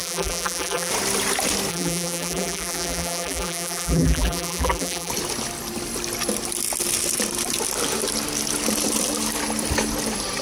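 Water trickling over wet rocks, with scattered clicks and two low thumps, about half a second and just under four seconds in.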